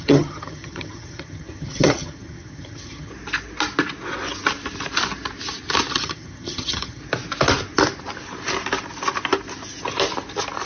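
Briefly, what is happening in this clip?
Unboxing handling noise from a smartphone's cardboard retail box and the phone's protective wrap: irregular clicks, taps and rustles, with a few louder knocks spread through.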